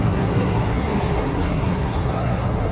碧潭, Xindian Dist., New Taipei City - Thunder and birds
Sitting on the embankment side, Viaduct below, Thunder
Zoom H2n MS+ XY
28 July, ~15:00